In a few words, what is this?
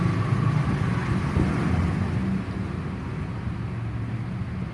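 rumble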